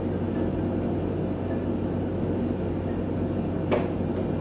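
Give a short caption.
Steady low hum and hiss of room noise.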